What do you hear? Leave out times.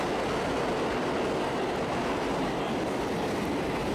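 R62A subway train pulling out of the station and running past, with steel wheels on rail.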